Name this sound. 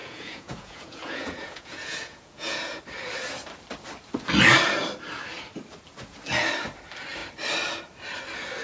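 breathing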